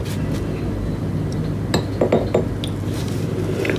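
Light glass clinks of a bottle against a small glass jar as liquid is dribbled in: a short cluster about two seconds in and one more near the end.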